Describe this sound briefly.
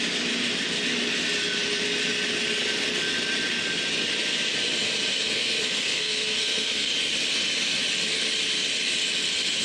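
Model train running on layout track.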